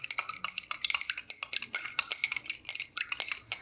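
A stirrer clinking rapidly and unevenly against the inside of a small beaker while copper sulfate crystals are stirred into water to dissolve them.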